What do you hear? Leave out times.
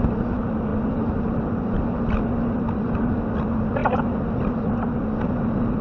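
JCB 55Z mini excavator's diesel engine running steadily.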